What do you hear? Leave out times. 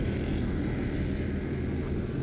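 Offshore racing powerboat engines running flat out as the boat passes.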